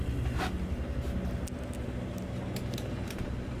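Amel Super Maramu 2000 yacht's inboard engine running under way, a steady low drone heard inside the cabin, with scattered light clicks and clinks from the galley.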